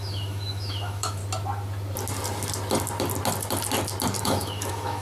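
Metal spoon clinking and scraping against a fine metal mesh strainer as thick currant filling is pressed through it: a quick, irregular run of sharp clicks starting about two seconds in and stopping shortly before the end.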